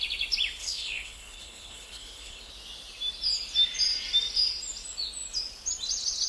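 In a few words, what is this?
stream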